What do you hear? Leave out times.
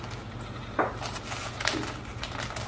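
A metal fork scraping and clicking against a baking tray lined with baking paper as cheese-topped cutlets are lifted off it, the paper crinkling under it: a string of short scrapes and clicks.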